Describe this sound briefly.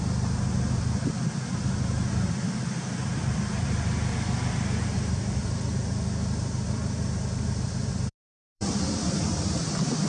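Subaru Impreza WRX STi (GDB) turbocharged flat-four idling steadily with a low, even drone.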